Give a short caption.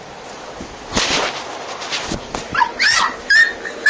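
A person's high-pitched squealing cries.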